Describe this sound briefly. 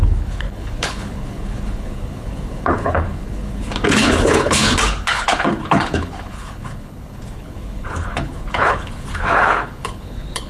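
Kitchen handling sounds: sauce-coated pork pieces lifted with chopsticks and dropped into a metal air fryer basket, giving scattered clicks, light knocks and short wet rustles.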